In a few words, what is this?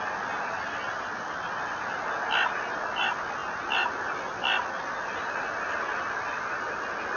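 crow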